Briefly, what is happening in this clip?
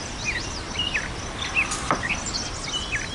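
Birds chirping and a faint, steady insect trill.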